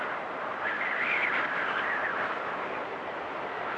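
Steady outdoor ambient noise during a snowfall, an even rushing hiss that swells slightly about half a second in.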